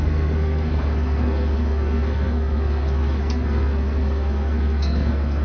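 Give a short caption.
Steady low drone of a diesel railcar's engine heard inside the passenger car.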